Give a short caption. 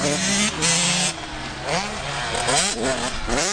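Several motocross dirt bikes riding a dirt track at once. Their overlapping engine notes keep rising and falling as the riders accelerate, shift and ease off for the corners.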